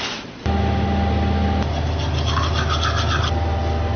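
A steady low mechanical hum that starts suddenly about half a second in, with a faint rasping sound over it for a second or two in the middle.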